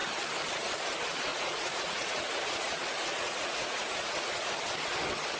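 Rapid string of shots from an AR-15 pistol in an indoor range, running together into one continuous loud noise with no clear gaps between reports.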